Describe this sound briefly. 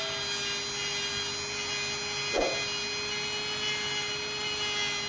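Handheld rotary tool running with a steady motor whine while its bit sands the body filler on a small model car body.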